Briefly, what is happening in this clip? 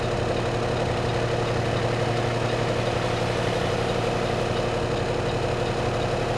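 Refuse truck's diesel engine idling steadily, heard from inside the cab.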